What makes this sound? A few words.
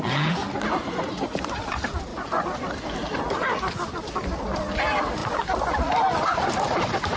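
chicken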